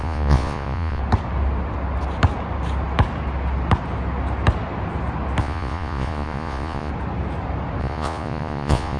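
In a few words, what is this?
basketball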